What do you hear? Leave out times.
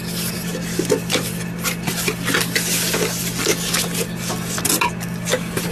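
Unboxing handling noises: cardboard box flaps and a packing-foam sheet rustling and sliding, with scattered light clicks and knocks as the small steel mini toolbox and its lid are handled. A steady low hum runs underneath.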